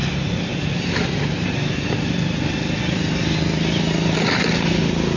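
A vehicle engine running steadily, with a short burst of noise about four and a half seconds in.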